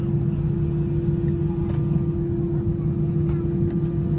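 Cabin noise inside a Boeing airliner on the ground just after landing: the engines and air system running steadily, a constant hum over a low rumble.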